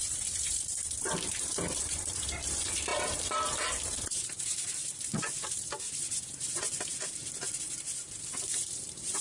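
Wet sponge rubbing along a painted bicycle frame in many short strokes, with water splashing and running and a few light knocks.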